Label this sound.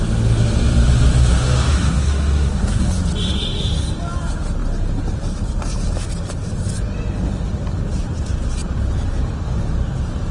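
cement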